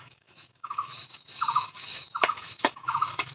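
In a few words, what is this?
animal call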